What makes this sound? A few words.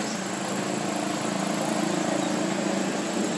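motor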